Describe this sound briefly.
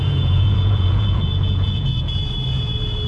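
Busy street traffic.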